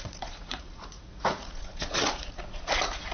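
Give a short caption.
Trading card boxes being opened by hand: cardboard tearing and plastic wrapping crinkling, with many scattered sharp clicks and taps as the boxes and packs are handled.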